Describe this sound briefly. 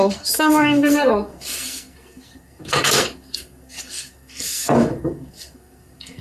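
Bolesławiec stoneware pottery knocking on a wooden counter as pieces are set down and picked up.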